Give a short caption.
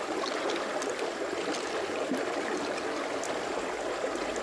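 Flowing river water, a steady rushing noise, with scattered faint ticks on top.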